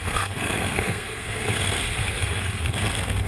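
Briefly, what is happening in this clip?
Freefall wind blasting over a GoPro Hero2 camera's microphone, a loud low rumble.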